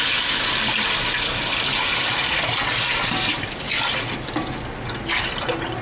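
Thin yogurt and gram-flour mixture pouring in a stream into a pot of hot oil with cumin and fenugreek seeds, a steady splashing hiss that fades and quietens about three and a half seconds in, with a few small pops afterwards.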